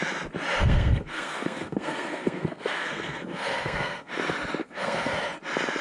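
A hiker breathing hard and fast, about three breaths every two seconds, from the exertion of climbing a steep, snowy slope.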